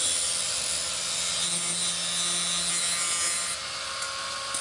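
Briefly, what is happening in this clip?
Corded angle grinder grinding down the heads of steel bolts to round them off, a steady motor whine under a harsh hiss of abrasive on metal.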